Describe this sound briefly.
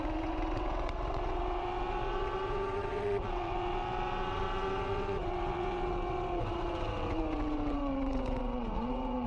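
Honda CBR1000RR Fireblade superbike's inline-four engine at racing speed.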